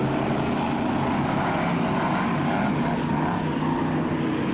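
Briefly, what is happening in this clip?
Several F1 stock car engines running together in a steady, continuous drone as the cars race round the oval.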